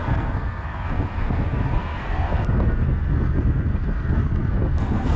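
Wind buffeting the microphone of an action camera on a road bike riding at speed: a loud, steady low rumble, changing abruptly about five seconds in.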